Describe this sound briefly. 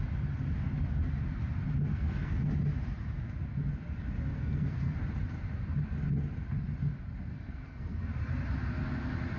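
Mercedes-Benz OM936 six-cylinder diesel of a city bus with a Voith automatic gearbox, heard from inside the cabin, pulling uphill.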